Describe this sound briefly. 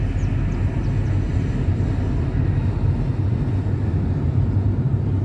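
A car driving on city streets.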